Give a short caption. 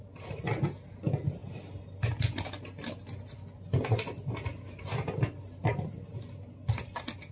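A deck of tarot cards shuffled by hand: an irregular run of quick clicks and clacks as the cards slide and tap against each other.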